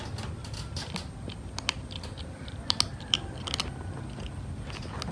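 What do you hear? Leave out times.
A kitten crunching dry cat kibble: irregular sharp crunches as it bites and chews.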